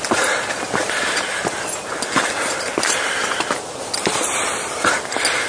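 Footsteps of a hiker walking on a rocky dirt trail, about one step every two-thirds of a second.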